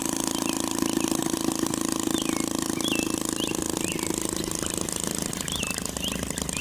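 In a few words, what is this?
water pump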